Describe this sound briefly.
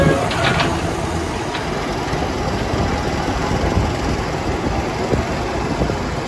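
CAT hydraulic excavator's diesel engine running under load as it works soil.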